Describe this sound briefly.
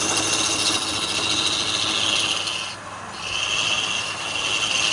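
Turning chisel cutting a spinning wooden vase on a lathe: a continuous scraping hiss of the cut, broken by brief dips several times, over the lathe motor's steady hum.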